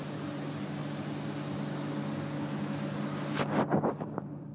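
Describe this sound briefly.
Electric commuter train at the platform below, with a steady low hum.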